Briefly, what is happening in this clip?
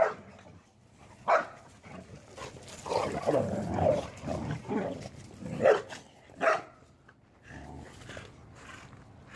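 A pack of puppies play-fighting, barking in short bursts again and again.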